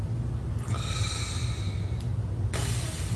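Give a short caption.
Two soft breaths close to a phone microphone over a steady low hum.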